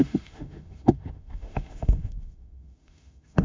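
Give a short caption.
Close handling noise.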